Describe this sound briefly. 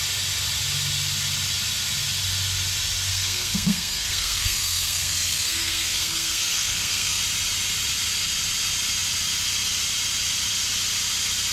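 Air-powered vacuum brake bleeder running on shop air, a steady loud hiss as it draws fluid and air out of the clutch hydraulics through the slave cylinder's bleeder.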